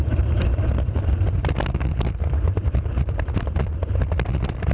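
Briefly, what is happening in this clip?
Engineless soapbox cart rolling fast downhill on asphalt: a steady low rumble from its wheels and from wind on the microphone.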